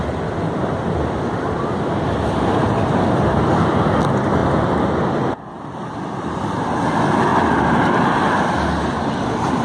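Sea surf washing and breaking against a rocky shore: a steady rushing, which drops away suddenly about halfway and then swells up again as another wave comes in.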